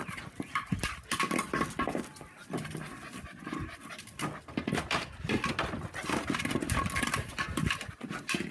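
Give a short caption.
Australian cattle dog panting hard in quick, irregular breaths.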